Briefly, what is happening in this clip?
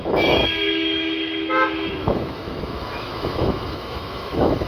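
City street traffic: engines and road noise swelling as vehicles pass.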